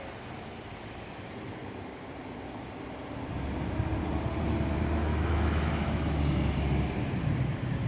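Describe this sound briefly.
City road traffic, cars and engines passing on a street.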